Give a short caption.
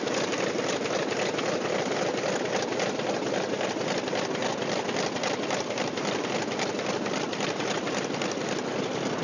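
Douglas AD-5 Skyraider's Wright R-3350 radial engine running on the ground with its four-blade propeller turning: a loud, steady, rapidly pulsing drone.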